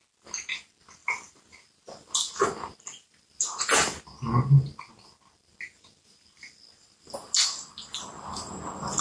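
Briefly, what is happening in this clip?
Close-miked eating sounds: a person biting into and chewing a hot dog in a soft bun topped with cabbage.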